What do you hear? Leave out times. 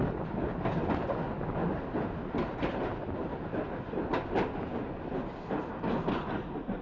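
Train carriage running along the track with a steady rumble and rattle.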